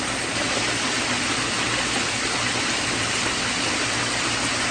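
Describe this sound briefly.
A creek running: a steady, unbroken rush of flowing water.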